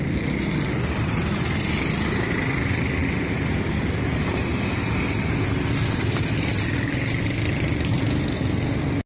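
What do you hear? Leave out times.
Road traffic on a busy street.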